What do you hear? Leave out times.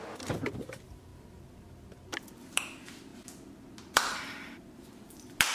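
A few sharp knocks and clicks.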